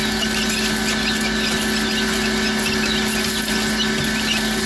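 Day-old quail chicks peeping, with many small high chirps scattered throughout, over the steady hum of the incubator they are being brooded in.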